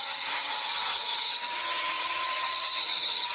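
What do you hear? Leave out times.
Handheld angle grinder with a cutting disc slicing through a ceramic tile. A few faint knocks come first.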